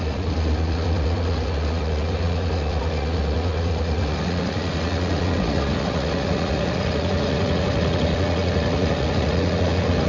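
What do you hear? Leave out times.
Inside a Kanto Railway KiHa 005 diesel railcar.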